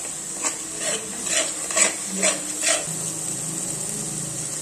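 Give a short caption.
A spatula scraping and stirring thick onion masala in an aluminium pot, in short irregular strokes over a steady sizzle of frying.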